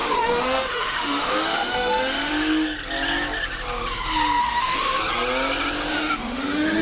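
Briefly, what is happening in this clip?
Rear-wheel-drive cars doing donuts on wet asphalt.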